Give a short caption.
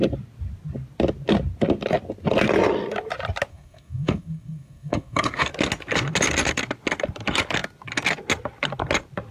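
Irregular clicks, light knocks and rustling from a hand puppet and a plastic toy truck being handled.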